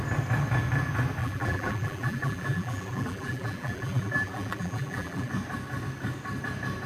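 Outboard motor of a small fibreglass boat running steadily, a constant low drone with a steady whine on top.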